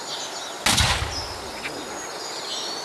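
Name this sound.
musket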